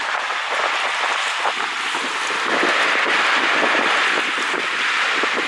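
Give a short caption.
Wind buffeting the microphone over choppy water, with small waves splashing and slapping throughout.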